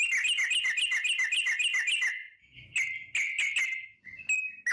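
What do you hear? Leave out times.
Yellow-vented bulbul singing loudly.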